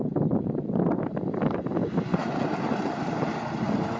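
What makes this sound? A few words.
car engine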